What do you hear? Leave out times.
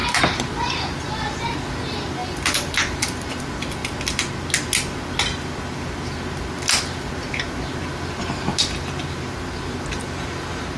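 Close-miked eating noises from a seafood mukbang: about a dozen scattered sharp clicks and smacks of chewing and handling crab and lobster, irregularly spaced.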